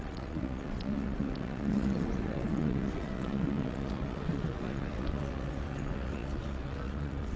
Gdańsk, Polska - IKM picnic 3
Dźwięki nagrano podczas pikniku zrealizowanego przez Instytut Kultury Miejskiej.
Nagrania dokonano z wykorzystaniem mikrofonów kontaktowych.
Poland, 11 August 2018, 14:13